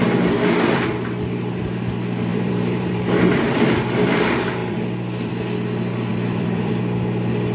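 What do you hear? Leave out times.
Industrial overlock sewing machine (serger) stitching a side seam in short runs.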